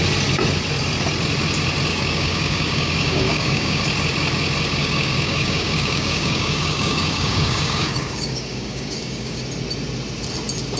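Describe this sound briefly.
Case backhoe loader's diesel engine running steadily at idle.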